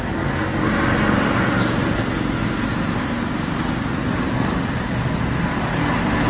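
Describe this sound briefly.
Road traffic.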